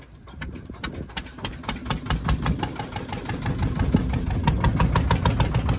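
Boat engine running with a steady knocking beat of about five to six knocks a second. It comes in faint and grows louder over the first few seconds, then holds steady.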